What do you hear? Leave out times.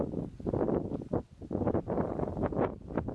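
Wind buffeting the microphone.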